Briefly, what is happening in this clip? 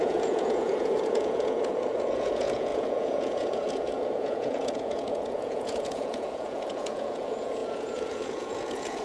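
G scale garden-railway train rolling along its track, a steady running noise of wheels and motor. It is loudest as the cars pass close and eases off as the train moves away.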